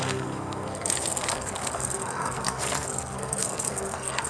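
Water splashing and sloshing against shore rocks as a hooked mackerel thrashes at the surface on the line. A low steady hum sounds under it for about the first second and fades out.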